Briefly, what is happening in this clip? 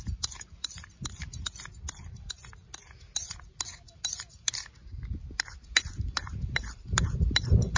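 Straight razor being honed on a sharpening stone set in a wooden block.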